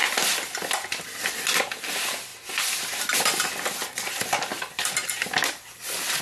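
Metal measuring cups clinking and scraping against a stainless steel mixing bowl as flour is scooped and tipped in, a scatter of sharp clinks, some briefly ringing.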